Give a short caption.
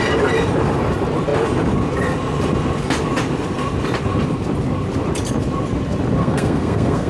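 Jungle-line train running on metre-gauge track.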